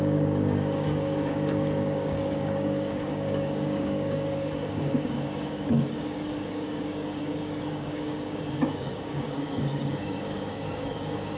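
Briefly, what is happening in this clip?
Candy front-loading washing machine running its spin with a load of wet bathrobes.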